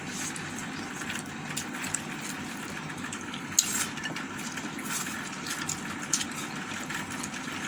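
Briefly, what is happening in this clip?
A steady low hum, with a few short clicks and smacks of someone eating rice and chicken with their fingers and chewing.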